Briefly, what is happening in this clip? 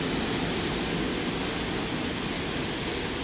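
Automatic tunnel car wash running: water spraying and spinning brushes working over a car on the conveyor, a steady rushing hiss over a low rumble.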